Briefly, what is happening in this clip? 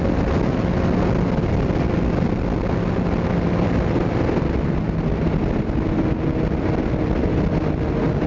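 Yamaha MT-09 three-cylinder engine through an Akrapovic exhaust, accelerating.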